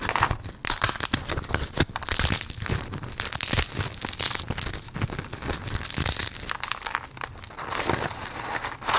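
Thin, dry, crispy soap slices being snapped and crumbled between the fingers: irregular sharp cracks and crunches, loudest in the first half and thinning out towards the end.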